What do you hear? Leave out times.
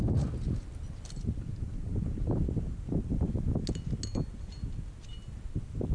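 Climbing hardware racked on a harness (cams and carabiners) jingling and clinking as a climber jams up a granite crack, over heavy irregular low buffeting on the camera's microphone.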